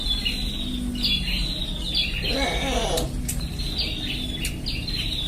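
A small bird chirping over and over, short high chirps about once a second. A faint voice is heard briefly midway.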